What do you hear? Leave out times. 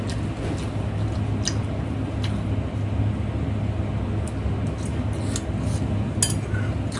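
Chopsticks clicking and tapping against a bowl while eating noodle soup: scattered small clicks.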